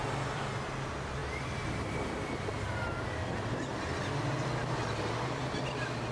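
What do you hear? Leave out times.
Street traffic: double-decker buses and a double-decker tram passing close by.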